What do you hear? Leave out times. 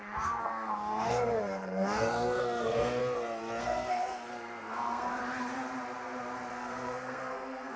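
Racing car engines on a hill-climb course, heard from a distance, revving up and down as the cars brake and accelerate through hairpin bends.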